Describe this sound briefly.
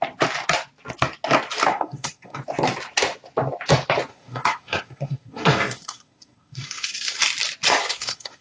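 A sealed box of hockey trading cards and its foil packs being opened by hand: irregular tearing, crinkling and rustling of wrapper and pack foil as the packs are pulled out and ripped open.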